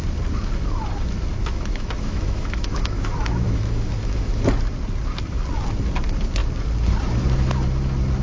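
Vehicle driving on a wet dirt road, heard inside the cab: a steady low rumble of engine and tyres, with scattered sharp clicks and knocks from the road surface. The engine note strengthens about seven seconds in.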